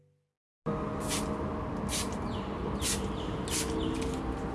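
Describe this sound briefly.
Trigger spray bottle misting a plant.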